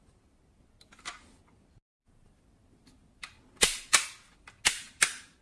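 Doors of a die-cast metal model off-roader being snapped shut by hand: a run of sharp clicks, four loud ones in the second half, each with a short metallic ring, after a few quieter clicks about a second in.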